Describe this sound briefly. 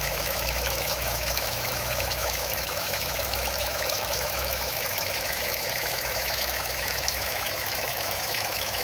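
Water falling in thin sheets from the stacked trays of a tiered cascade fountain, splashing steadily into a round basin below.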